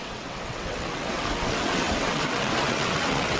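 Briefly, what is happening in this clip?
Loud, steady rush of a waterfall close up, water pouring down a rock face and splashing onto stones.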